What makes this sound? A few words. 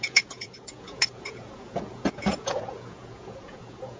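fork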